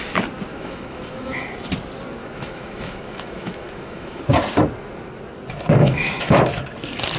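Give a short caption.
Metal-clad beehive lid being lowered onto the hive over a woven sack cover and pushed into place.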